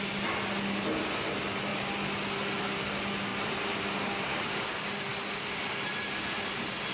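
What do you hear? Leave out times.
Band sawmill and its hydraulic log carriage running: a steady, loud machinery din with a constant low hum underneath.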